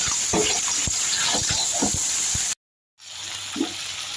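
Snails in their shells sizzling in hot oil in a wok, with many sharp clicks of the shells knocking together as they are stirred. The sound cuts out briefly about three seconds in, then carries on a little quieter.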